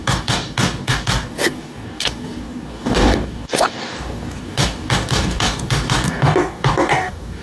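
Typing on a laptop keyboard: a run of sharp, irregular key clicks, broken off briefly near four seconds in, with a quick cluster of taps near the end.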